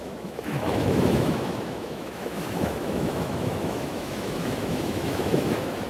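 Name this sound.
ocean waves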